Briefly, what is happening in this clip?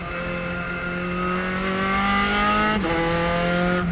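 Spec Racer Ford Gen3's 1.6-litre Ford four-cylinder engine at racing speed. Its note climbs through each gear, drops at every shift and falls away under braking for the corners, over and over.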